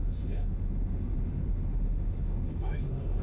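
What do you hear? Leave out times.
Land Rover Discovery 2 cruising on the open road, heard from inside the cabin: a steady low rumble of engine and tyre noise.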